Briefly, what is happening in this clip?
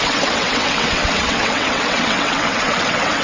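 Small mountain stream running over rocks.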